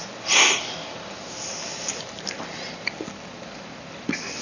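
A quiet pause with a man's breaths into a microphone, a short one about half a second in and another near the end, and a few faint clicks and rustles between them.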